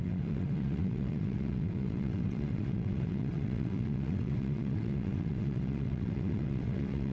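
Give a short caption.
Cabin noise inside a Boeing 737-800 in flight: the steady low rumble of its CFM56-7B engines and airflow, with a constant low hum running through it.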